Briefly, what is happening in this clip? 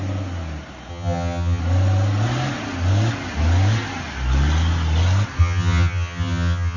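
Turbocharged Toyota Land Cruiser 60-series engine revved hard in many quick up-and-down bursts as the truck works through deep mud.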